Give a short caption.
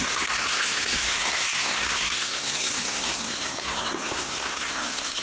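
Water from a garden hose splashing steadily onto vegetable plants and soil.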